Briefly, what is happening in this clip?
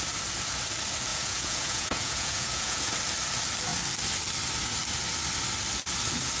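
Amanita villosa mushrooms dry-frying in nonstick pans with no oil, a steady high sizzle as their moisture cooks off.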